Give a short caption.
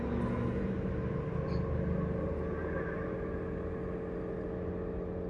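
Steady low rumble and hum of outdoor road traffic.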